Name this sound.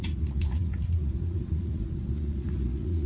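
makeup applicator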